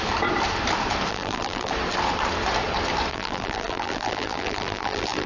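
Quick, irregular clip-clopping steps on a hard street, several a second, over a steady low street rumble. A few held tones come in near the end.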